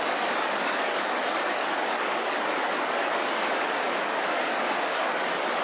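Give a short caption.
Ocean surf as a steady, continuous wash.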